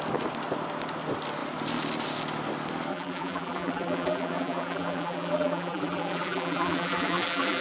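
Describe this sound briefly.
Road traffic running steadily, growing a little louder later on as a vehicle passes.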